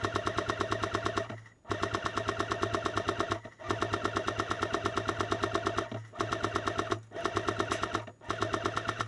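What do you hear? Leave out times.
Airsoft M60 electric machine gun firing long full-auto bursts, about nine of them with brief pauses between. Each burst is a fast, even rattle over a buzzing motor-and-gearbox whine.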